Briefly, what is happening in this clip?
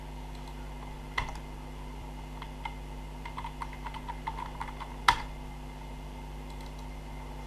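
Computer keyboard typing.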